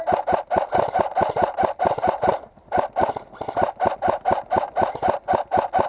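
Airsoft electric rifle firing a long string of shots in quick succession, about six a second, each a short sharp crack, with one brief pause nearly two and a half seconds in.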